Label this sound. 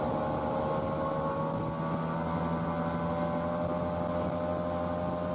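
outboard motor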